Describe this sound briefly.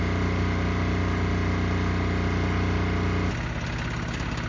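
Stick welding on a kei truck's broken steel frame.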